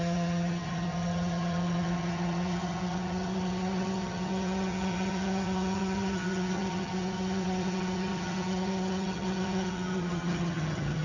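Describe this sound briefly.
Small two-stroke engine of a gas Go-ped scooter running hard at steady high revs while riding.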